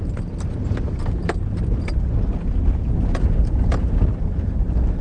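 A vehicle driving, a steady low rumble with scattered sharp clicks and rattles over it.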